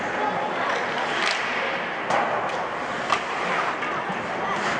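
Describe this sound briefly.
Ice hockey rink during play: a steady crowd murmur with several sharp knocks of sticks and puck against the boards and ice, scattered through.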